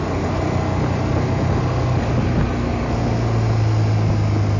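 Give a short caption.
Sidecar motorcycle's engine running steadily under way, with heavy wind noise on the microphone.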